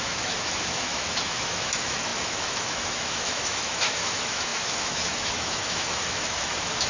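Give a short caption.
Heavy rain pouring steadily, with a few sharp ticks of drops hitting a nearby surface.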